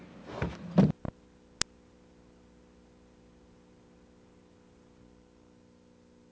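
A few thumps and a sharp click about one and a half seconds in, then a steady low electrical hum with faint hiss from a blank stretch of VHS tape between recordings.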